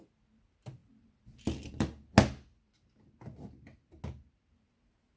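Hard plastic LEGO Technic parts clicking and knocking as a lidded sorter compartment is handled and opened by hand. There are scattered sharp clicks, a cluster about one and a half seconds in with the loudest knock just after it, then a few fainter clicks.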